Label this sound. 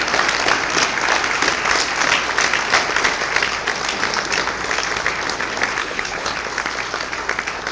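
applause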